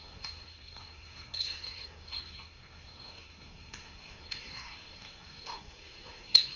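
A small spoon clinking and tapping against a small cup while liquid medicine is spooned out for a monkey: a few light, sharp clicks, the loudest about one and a half seconds in and again near the end.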